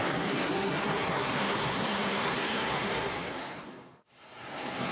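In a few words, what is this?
ocean waves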